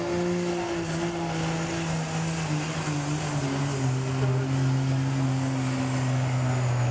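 Second-generation Dodge Ram's Cummins turbo-diesel running at full throttle while dragging a pulling sled, its note sinking steadily as the sled's load builds and drags the engine down. A high whistle falls along with it.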